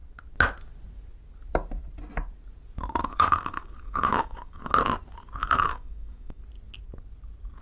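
A stick of edible chalk snapping sharply as it is bitten off, then being chewed close to the microphone: four loud crunchy chews a little under a second apart, then quieter chewing.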